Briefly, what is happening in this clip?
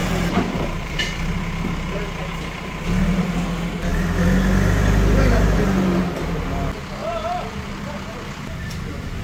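Diesel engine of a backhoe loader running.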